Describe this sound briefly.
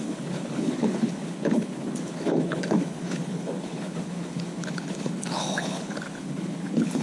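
Light knocks and taps of fishing gear, the rod and landing net, bumping against a plastic kayak, about eight short hits spread irregularly over a faint steady background.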